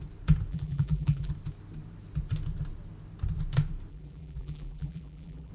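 Typing on a computer keyboard: key clicks in a few short, irregular bursts as a command is typed in and entered.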